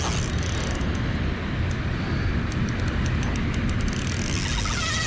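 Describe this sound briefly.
A spinning reel being cranked against a hooked fish, with a few faint clicks from the reel, under a steady low rushing noise.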